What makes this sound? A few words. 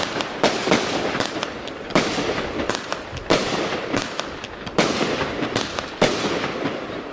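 fireworks cake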